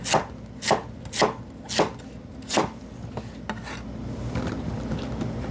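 Kitchen knife chopping a firm Korean radish (mu) into thick pieces on a wooden cutting board. There are about five sharp cuts in the first three seconds, then a few fainter ones.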